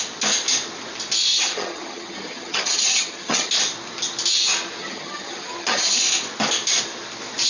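A person doing standing knee raises: a short hissing swish about every one and a half seconds, five in all, with a few sharp clicks in between.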